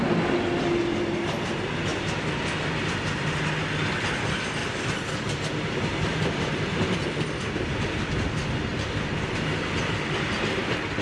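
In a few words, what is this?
freight train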